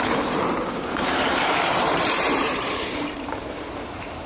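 A mountain bike rolling along a dirt trail: wind rush on the camera microphone and tyre noise that swells twice and then fades, with a few light clicks and rattles from the bike.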